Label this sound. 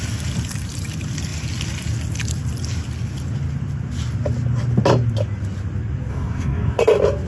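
pouring liquid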